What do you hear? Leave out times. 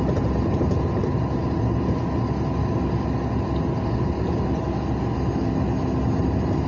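Steady engine and tyre noise of a moving vehicle heard from inside its cabin, a constant low drone with a faint hum rising and falling in strength.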